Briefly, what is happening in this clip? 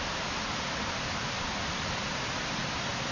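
Brandywine Falls, a waterfall spilling over a rock ledge, giving a steady, even rush of falling water.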